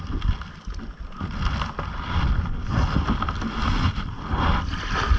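Canoe paddle strokes through lake water, with splashing and water lapping at the hull, over a steady low rumble of wind on the microphone.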